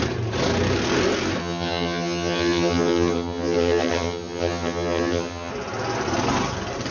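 Off-road engines revving under load: a quad bike and then a dirt bike climbing entrance steps and riding through a doorway. The revs rise and fall.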